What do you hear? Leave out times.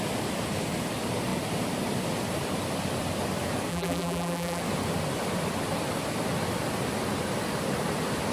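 Mountain stream rushing over rocks, a steady rush of water.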